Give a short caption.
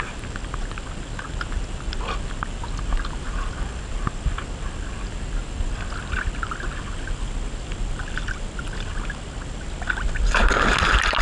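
Pool water sloshing and gurgling, heard through an underwater action-camera housing.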